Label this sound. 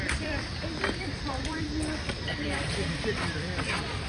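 baseball game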